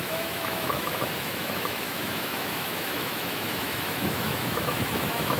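Steady roar of a large waterfall, Chitrakote Falls on the Indravati River, with faint voices underneath.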